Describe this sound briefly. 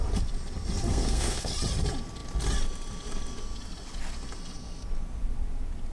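Traxxas TRX-4M micro crawler with a Furitek Komodo brushless motor crawling over rocks.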